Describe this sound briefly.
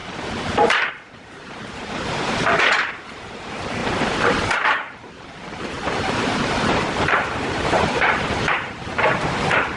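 Loose pallet-wood boards knocking and clattering against each other as they are pulled off a metal rack and gathered into a bundle.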